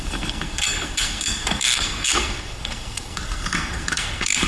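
Hand socket ratchet clicking in short, irregular runs as the screws of an outboard lower unit's water pump housing are tightened down, with a pause in the middle.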